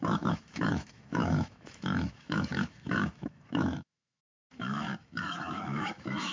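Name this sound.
wild boar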